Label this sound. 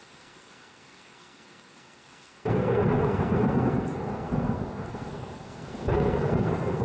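thunder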